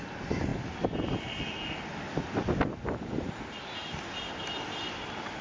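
Metro train on an elevated viaduct rounding a curve, heard from a distance over a steady city rumble, with a faint high wheel squeal coming and going twice. Irregular louder low rumbling bursts come about half a second in and again around the middle.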